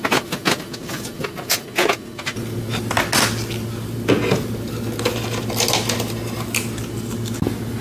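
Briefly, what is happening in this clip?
Irregular plastic clicks, taps and knocks from hands working a screwdriver on a mini-split indoor unit's plastic casing and terminal cover.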